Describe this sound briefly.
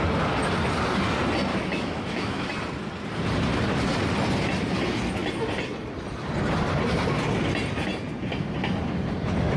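A freight train's cars rolling past close by.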